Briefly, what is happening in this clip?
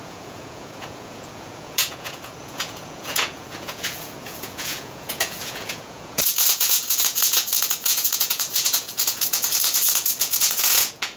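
MIG welding on mild steel brackets.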